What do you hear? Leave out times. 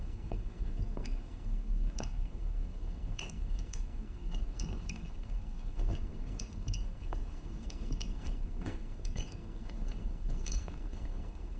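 Wooden Honiton lace bobbins clicking and knocking lightly against one another as pairs are crossed and twisted: irregular small clicks, a few with a brief bright ring.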